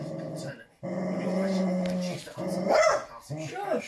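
A pet dog growling in two long, steady rumbles at a treat she is playing with, then giving one sharp, loud bark about three seconds in.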